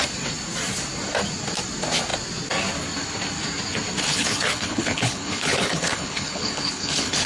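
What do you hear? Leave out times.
Insects buzzing steadily in two high tones, with irregular sharp clicks and knocks throughout.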